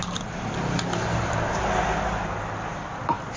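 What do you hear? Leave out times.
Metal fork and spoon clicking and scraping against a bowl of noodles while eating, a few sharp clicks spread through.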